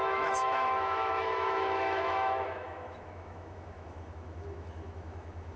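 Kansas City Southern Railroad train horn sounding one long multi-note chord that cuts off about two and a half seconds in. A low, quickly pulsing rumble of the passing train carries on underneath and after it.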